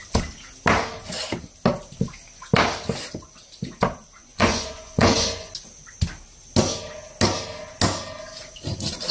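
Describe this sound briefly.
Water sloshing and dripping as roots are washed by hand in a metal basin, among a string of sharp knocks and clatters of utensils and food.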